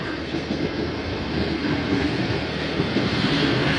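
Steady rumble and rush of train wheels on rails, heard from inside a passenger coach as another passenger train's coaches pass close alongside. The noise swells near the end.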